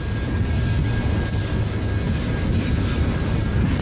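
Freight train cars rolling past close by: a steady rumble of steel wheels on the rails, with a hiss of rain over it.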